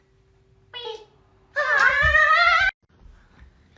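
A high-pitched voice gives a short call about a second in, then a longer, wavering, meow-like call near the middle.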